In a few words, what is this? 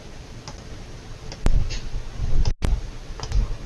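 fidget spinner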